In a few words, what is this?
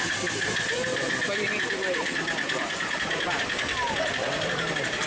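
steam locomotive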